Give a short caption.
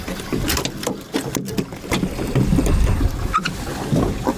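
Deck sounds aboard a small drifting fishing boat: a low, uneven rumble of wind and water against the hull, with scattered clicks and knocks from tackle and the catch being handled on deck.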